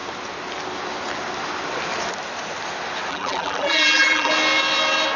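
EMD GP10 diesel locomotive approaching with its train, its running noise growing steadily louder. About three and a half seconds in, it sounds its air horn, a chord of several tones held for about a second and a half, and the horn sounds again just before the end.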